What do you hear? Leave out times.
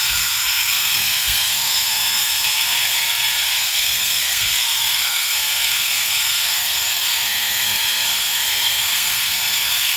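Electric dog grooming clippers running steadily with a motor buzz as they are worked through an Airedale's wiry coat.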